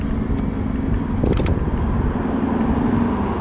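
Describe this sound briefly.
Road traffic.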